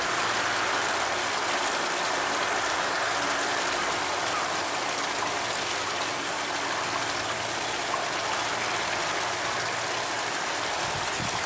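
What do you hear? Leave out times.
Steady rushing of flowing stream water.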